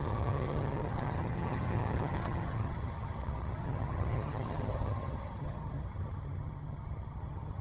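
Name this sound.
car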